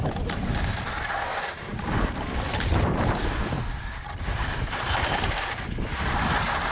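Skis sliding and scraping over snow, the hiss swelling and fading with each turn, under steady wind buffeting on the camera microphone.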